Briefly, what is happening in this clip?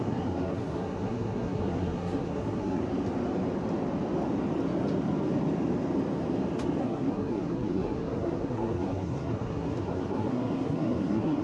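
Steady rumble of an Airbus A330-300 airliner's engines and airflow heard inside the cabin.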